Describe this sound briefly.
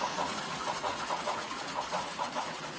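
Battery-powered Plarail toy train running on plastic track: a steady whirring hiss from its small motor and gears, with rapid clicking from the wheels on the track.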